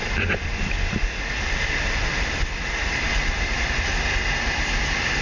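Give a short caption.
New Holland CR8070 combine harvester running steadily as it harvests corn, with wind buffeting the microphone.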